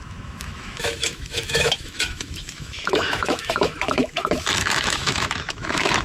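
Campfire cooking sounds: irregular clicks, crackles and rustles of food and utensils being handled over the fire, with liquid poured from a plastic bottle into a small metal pot.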